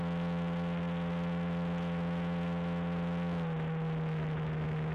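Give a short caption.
Quad bike (ATV) engine heard up close, running at a steady high engine speed.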